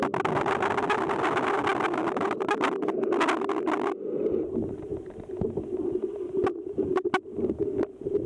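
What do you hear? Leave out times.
Underwater noise in a swimming pool: a steady low hum under a rushing noise that thins out now and then, with scattered sharp clicks and knocks.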